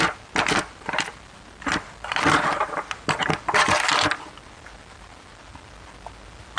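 Hard ice cubes clinking and scraping against a plastic spoon and an aluminium foil tray as a spoonful is scooped up. A run of sharp clicks and short rattles lasts about four and a half seconds, with a few faint clicks near the end.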